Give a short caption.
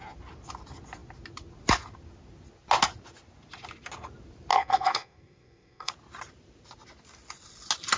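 Irregular sharp plastic clicks and snaps as a DJI Mini 2 drone is handled and its holder strap and protective tab are taken off.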